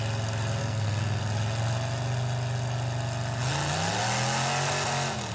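Pickup truck engines running hard under load in a truck tug of war, holding a steady pitch. About three and a half seconds in, the revs surge up and fall back twice as the trucks' wheels spin in the dirt.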